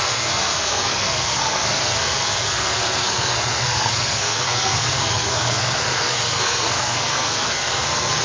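Hand-held hair dryer blowing steadily as it is worked through long hair: an even hiss of air with a low motor hum beneath.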